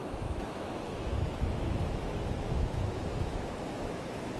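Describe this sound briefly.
Ocean surf breaking on a beach: a steady rushing wash of waves, with irregular low rumbles of wind on the microphone.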